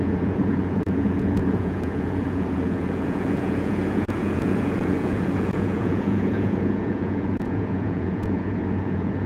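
Steady road and engine hum inside a car's cabin as it drives at speed on a highway. The sound dips out very briefly a few times.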